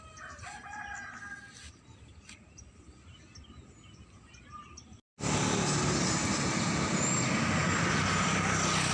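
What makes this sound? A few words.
rooster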